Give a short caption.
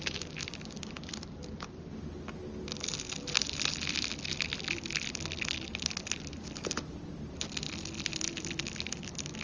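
Soft air-dry clay being dug into and torn apart with a small plastic fork-like tool in a plastic tub: fine crisp crackling and tearing.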